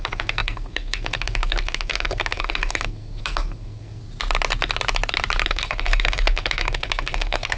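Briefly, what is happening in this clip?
Fast typing on an Akko Mod007 mechanical keyboard with lubed KTT Kang White linear switches, an FR4 plate, plate and case foam, PE switch pads, a two-layer tape mod and EPBT keycaps: a dense stream of key clacks.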